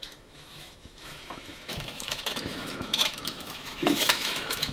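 Paper takeaway bag rustling and foil wrapper crinkling as a burger is unwrapped. It starts about two seconds in and is busiest near the end.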